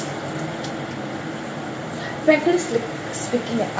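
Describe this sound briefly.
Kitchen tap water running into a sink while a frying pan and cooking utensils are washed, the splashing changing as things are moved under the stream.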